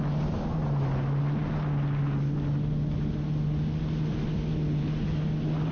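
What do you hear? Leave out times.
Jet ski engine running at speed.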